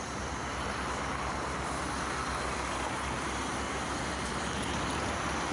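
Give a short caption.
A LiAZ 5292.67 city bus with a YaMZ-53624 natural-gas engine running close by at the kerb, mixed with steady street traffic noise.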